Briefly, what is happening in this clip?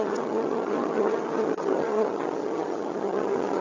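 Honeybee colony buzzing at its nest entrance in a stone wall: many wingbeats blend into a steady, wavering drone, swelling briefly several times as single bees fly close.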